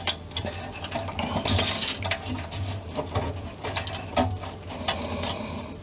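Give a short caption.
Plastic wire-harness connectors being pulled by hand off a Commodore 1541 floppy drive's circuit board: scattered small clicks and scrapes.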